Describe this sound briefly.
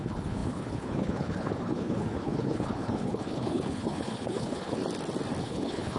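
Wind rushing over the microphone and tyre noise on the road, from a bicycle ridden at speed.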